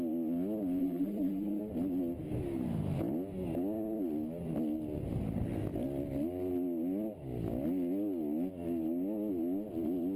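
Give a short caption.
Motocross bike engine at race pace, heard from the onboard camera, its pitch climbing and falling over and over as the throttle is opened and shut, with several short drops where the throttle is closed.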